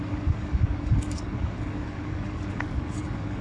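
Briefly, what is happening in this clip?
Fingers handling and bending a small strip of thin plastic on a wire while shaping a homemade pinwheel-lure blade: light scratches, small clicks and a few soft knocks.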